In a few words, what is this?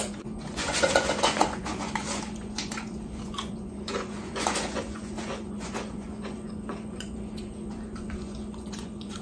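chewing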